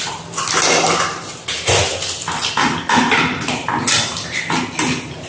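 Eating sounds: chewing and lip-smacking, with hands working rice and curry on steel plates, as a string of short, irregular soft noises.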